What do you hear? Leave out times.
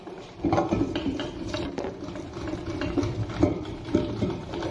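Electric stand mixer running, its motor humming steadily as it whips sponge cake batter with a wire whisk in a steel bowl.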